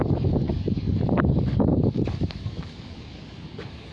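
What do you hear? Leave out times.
Strong wind gusting over the microphone, with leaves rustling: the gust front of an approaching desert dust storm.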